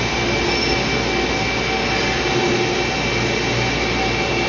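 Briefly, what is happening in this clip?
Steady drone of running machinery in a CNC lathe shop: a low hum with a few steady whining tones above it, and no breaks.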